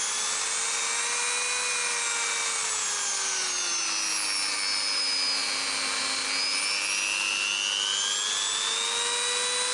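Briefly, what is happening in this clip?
Hilda MD13 350 W rotary tool's brushed motor switched on and running free with no load, a high whine.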